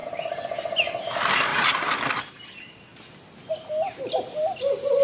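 Outdoor nature ambience: a steady high insect drone, with a brief burst of rushing noise about one and a half seconds in and a few short bird chirps in the second half.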